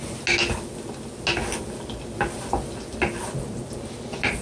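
Two wooden spatulas knocking and scraping against a nonstick pan as broccoli is tossed, about six light, irregular taps.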